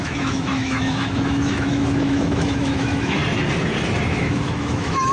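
Children's amusement-ride train running on its small rail track: a steady low rumble with a steady humming tone over it, and a brief rising squeak about five seconds in.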